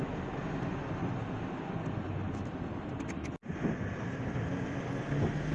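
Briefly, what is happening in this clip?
Car engine and road noise heard from inside the cabin while driving at speed, a steady low drone.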